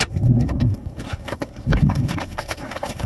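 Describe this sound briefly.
Curtain being hung: light, irregular clicks and taps of curtain hooks and rail hardware, with soft fabric rustling between them.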